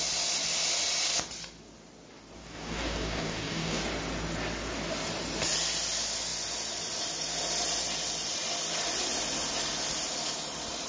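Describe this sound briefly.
Eastwood Versa Cut 60 plasma cutter cutting through a rusty steel truck frame, giving a steady hiss of arc and air.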